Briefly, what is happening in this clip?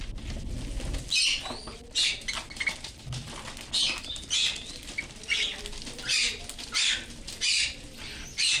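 A flock of cockatiels feeding on seeds and greens.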